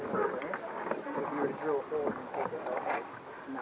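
Indistinct voices of people talking nearby, with no clear words.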